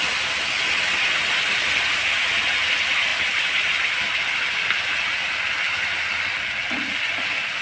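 Wet banana-peel paste sizzling in hot oil in a nonstick frying pan, a loud, steady hiss that eases a little over the seconds as the paste starts to fry.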